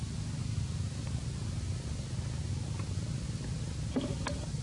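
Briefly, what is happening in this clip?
A steady low rumble of background noise.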